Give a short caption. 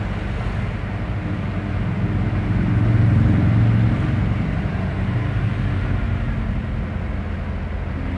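Vehicle engine running at low speed in slow traffic, heard from inside the cabin: a steady low hum whose pitch drifts a little as the speed changes.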